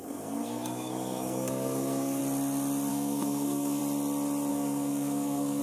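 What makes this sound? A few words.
boat engine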